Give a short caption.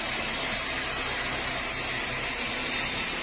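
Vertical band sawmill running, a steady loud machine whir with a hiss.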